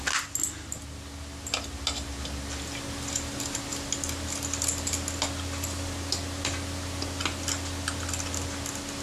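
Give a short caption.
Scattered small clicks and taps of a metal hand tool and fingers working on a Rolleiflex TLR camera body and its small metal parts, over a steady low hum.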